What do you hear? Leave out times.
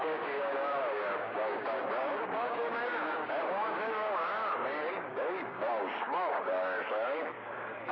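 CB radio receiving channel 28 skip: several distant voices talking over one another through the static, too garbled to make out.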